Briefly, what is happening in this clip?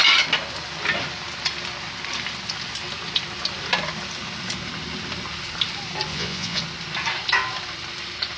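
Samosas frying in hot oil in a pan: a faint, steady sizzle with scattered pops and clicks.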